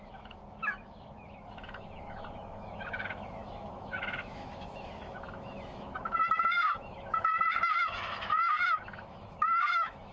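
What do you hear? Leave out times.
Merriam's wild turkey toms gobbling at close range.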